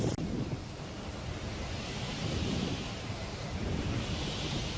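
Cyclone winds blowing hard with driving rain, the gusts buffeting the microphone.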